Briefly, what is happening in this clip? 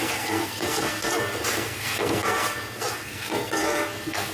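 A metal spoon stirring and scraping onions and capsicum in sauce in a two-handled metal kadai. The food sizzles, and the spoon scrapes and knocks against the pan over and over.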